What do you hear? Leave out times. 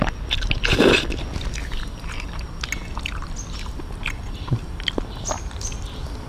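Someone eating spaghetti: slurping noodles and chewing, with light clicks and scrapes of a fork and spoon against the plate.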